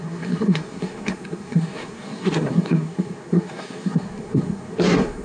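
Footsteps and light knocks on the old wooden porch boards and floor of a cabin as its door is opened and someone steps inside. About four and a half seconds in there is a short, loud rush of noise.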